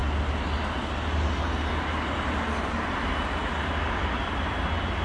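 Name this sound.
traffic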